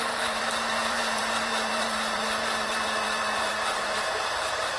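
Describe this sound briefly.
Waring immersion (stick) blender running steadily, a faint even whir, as it emulsifies olive oil into lemon juice and Dijon mustard for a vinaigrette.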